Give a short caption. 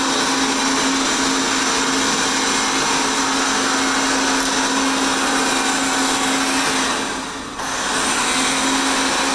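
Xiaomi Mi Robot Vacuum Mop Pro robot vacuum running, its suction fan and brushes making a steady whirring noise with a constant hum as it sweeps up cereal flakes.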